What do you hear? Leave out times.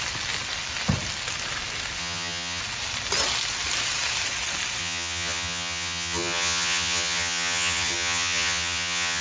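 Stir-fried vegetables sizzling steadily in a hot wok as they are stirred, with a few sharp clicks of the spatula against the pan.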